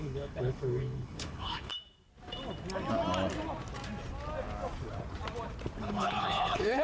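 Baseball bat hitting the ball with a sharp crack about one and a half seconds in, after which the sound drops out for half a second. Spectators then shout and cheer, loudest near the end.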